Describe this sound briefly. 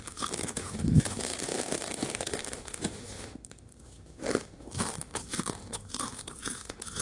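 Someone eating crispy chips: irregular crunching and crackling bites and chewing.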